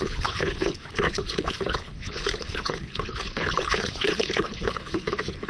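Fish feed pellets and water being shaken together in a container: a continuous, irregular sloshing and rattling as the soaking pellets are mixed so that they soften and crumble.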